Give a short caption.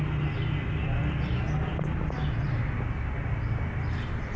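Outdoor ambience of small birds chirping faintly and often, over a steady low hum, with a few faint sharp clicks.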